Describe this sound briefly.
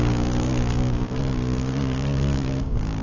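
Off-road dirt-bike engine held at high revs under hard acceleration, heard from the rider's helmet with wind rushing over the microphone.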